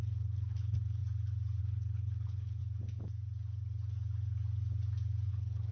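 A loud, steady low hum with a fast, even pulse, with a few faint clicks about two and a half seconds in.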